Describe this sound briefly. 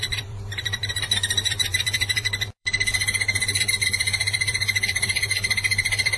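Blue-eared barbet (takur tenggeret) calling.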